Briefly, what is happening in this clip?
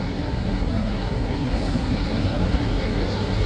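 Train running through the station.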